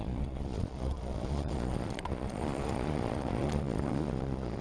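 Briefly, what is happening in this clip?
Small motorboat pounding through gale-force rough seas: heavy wind buffeting the microphone over rushing water and spray, with scattered sharp knocks of the hull and spray striking.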